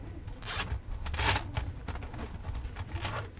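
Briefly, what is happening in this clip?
Scattered clicks, clatters and scrapes of Christmas ornament balls and metal wire star frames being handled, with cable ties zipped tight.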